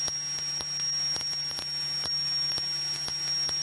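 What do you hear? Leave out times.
Steady cabin drone of a Cirrus SR22 Turbo's six-cylinder engine and propeller in cruise, with a steady high-pitched whine and a run of faint quick clicks over it.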